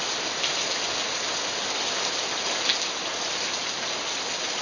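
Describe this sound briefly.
Heavy rain from a summer squall, falling as a steady, even hiss, with a few louder single drop hits standing out now and then.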